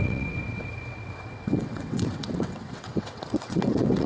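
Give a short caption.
A horse walking up close on a dirt arena.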